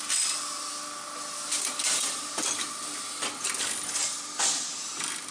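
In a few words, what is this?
chain machine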